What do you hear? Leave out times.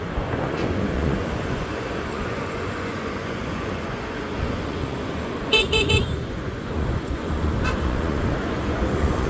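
Road and wind noise while riding an electric scooter in heavy city traffic.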